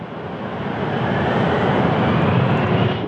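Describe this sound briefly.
Jet airliner's engines growing louder, with a whine that rises in pitch over a rumble.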